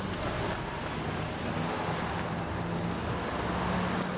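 Road traffic moving off over the crossing: cars pulling away and driving past, a steady mix of engine hum and tyre noise.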